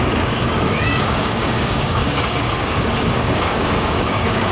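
LSWR Urie S15 4-6-0 steam locomotive No. 506 running toward the listener with a train, a steady dense rumble of the engine working and its wheels on the track.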